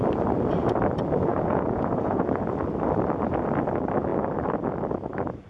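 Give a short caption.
Wind buffeting the microphone in uneven gusts, with several brief lulls.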